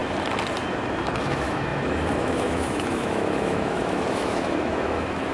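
Paper food wrapping and a thin plastic bag of rice being unwrapped by hand, with light rustling and crinkling, over a steady background rumble.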